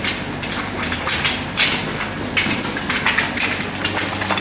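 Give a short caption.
An egg frying in oil in a small black pan over a gas flame.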